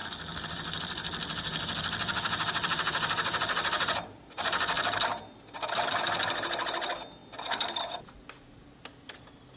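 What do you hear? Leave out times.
A twist drill bit cutting into a small round metal part, a steady grinding whir with a fine rapid ticking that grows louder as the bit goes deeper.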